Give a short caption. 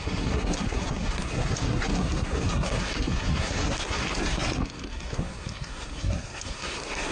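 Wind buffeting the microphone of a camera on a mountain bike riding over gravel, with tyre crunch and the bike rattling on the rough surface.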